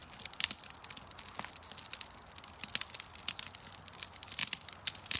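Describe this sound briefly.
Wood fire of paper and split firewood crackling in a metal fire pit, with frequent sharp, irregular pops.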